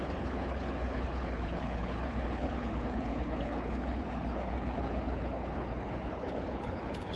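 A shallow, clear river running over a rocky bed: a steady, even rush of flowing water.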